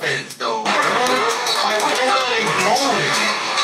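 People talking over the noise of a crowded gym, with a basketball dribbling on the hardwood court.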